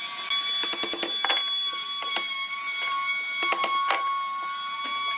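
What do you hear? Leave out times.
Wooden blocks knocked and tapped with a wooden mallet as they are fitted together, a dozen or so sharp knocks at uneven intervals, over a steady high-pitched whine.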